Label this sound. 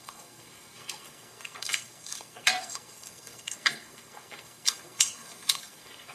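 spoon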